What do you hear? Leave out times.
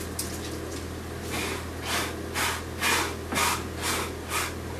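Hands handling a spice-rubbed pork joint: soft irregular rustles and pats as it is lifted and set on the rack of a foil-lined roasting pan.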